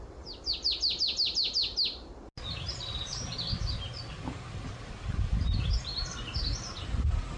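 A wild bird singing a fast run of about nine loud, downward-sliding whistled notes. After a break, fainter scattered chirps from other birds come in over a low rumbling noise.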